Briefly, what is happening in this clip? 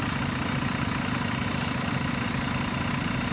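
The MAN D0836 inline-six diesel of a Youngman JNP6120GR city bus idling steadily, heard from outside the bus.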